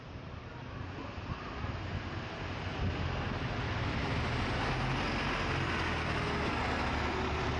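Volvo B9TL double-decker bus pulling away from a stop and driving past, its diesel engine running and tyres rolling. It grows louder as the bus draws alongside, is loudest about four and a half to five and a half seconds in, then eases slightly as it moves off.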